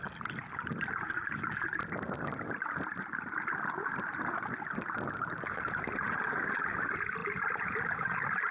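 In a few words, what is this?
water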